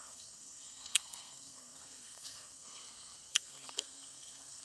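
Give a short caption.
Steady high-pitched drone of insects, with a handful of sharp clicks standing out over it.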